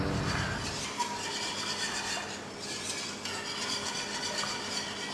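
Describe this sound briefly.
Metal wire whisk stirring sauce in a steel pan, with small scrapes and light metal-on-metal clinks.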